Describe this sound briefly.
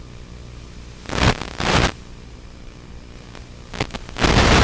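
Loud bursts of radio static in the FPV video receiver's audio, crackling in and out over a faint steady hiss.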